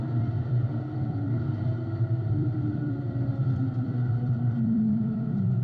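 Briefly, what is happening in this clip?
Dwarf race car's engine heard from inside its cockpit, running hard at racing speed. Its pitch rises and falls repeatedly as the throttle comes off and back on.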